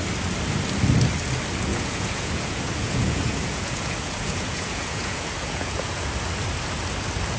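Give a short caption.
Heavy rain falling steadily, with thunder rumbling.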